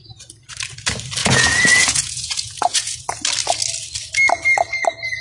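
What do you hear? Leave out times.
Pointer dog digging at a burrow, its paws scratching and crunching through dry soil and dead leaves in irregular bursts.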